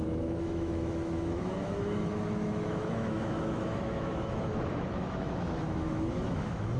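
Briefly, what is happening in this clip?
Jet jon boat's outboard jet motor running under way at a steady pitch.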